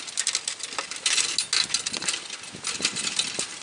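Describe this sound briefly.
Carpentry work on a house wall: sharp knocks and clicks at irregular intervals, some loud, with a few short spells of hiss and some duller thuds.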